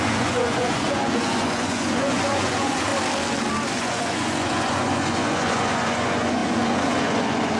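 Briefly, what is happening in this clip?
A pack of hobby stock race cars racing on a dirt oval, their engines running hard together in a loud, steady mass of sound, with pitch rising and falling as they go through the turns.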